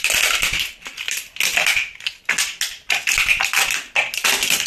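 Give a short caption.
Plastic model aircraft cracking and crunching under espadrille wedge sandals: many sharp snaps and crackles in quick succession.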